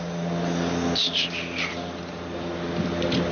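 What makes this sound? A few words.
pry bar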